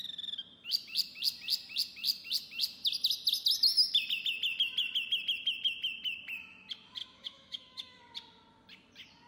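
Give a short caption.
Caged wambi mini songbird singing.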